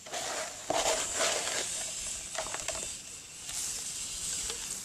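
Coarse, chunky potting substrate being scooped from a small cup and poured and spread by hand into a concrete pot around a desert rose's roots: a crunching rustle of chips with a few sharp clicks, pausing about three seconds in before a second, softer spell of rustling.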